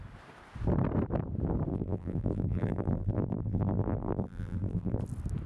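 Wind buffeting the camera's microphone: a heavy, rough rumble that starts about half a second in and eases off near the end.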